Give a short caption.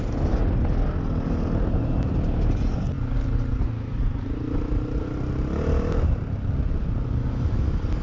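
Dirt bike engine running under way, heard from a camera mounted on the bike, its pitch rising and falling as the rider works the throttle.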